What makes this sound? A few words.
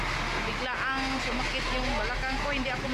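speech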